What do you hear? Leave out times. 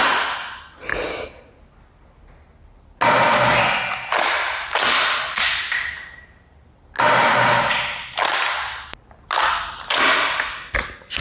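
Toy XM1014 Benelli M4 gel blaster shotgun being handled and worked: many sharp plastic clicks and clacks, bunched in clusters with short pauses between them.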